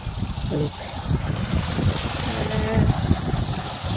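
A small stream rushing and splashing over rocks, growing louder about one and a half seconds in.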